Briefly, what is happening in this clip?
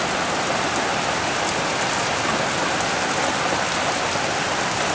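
Heavy rain falling steadily on a wooden deck and lawn: a dense, even hiss that neither swells nor breaks off.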